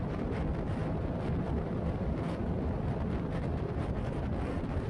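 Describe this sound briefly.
Wind howling and buffeting over the onboard microphone of a Formula Ford single-seater at speed.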